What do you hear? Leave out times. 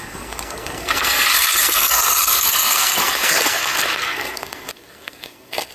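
Traxxas Rustler RC truck on homemade spiked tyres running over ice and snow.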